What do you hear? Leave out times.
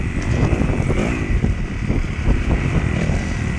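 Motocross dirt bike engine heard from on board while riding the track.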